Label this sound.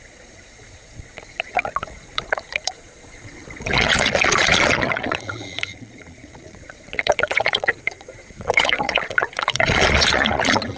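scuba bubbles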